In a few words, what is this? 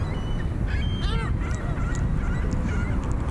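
gull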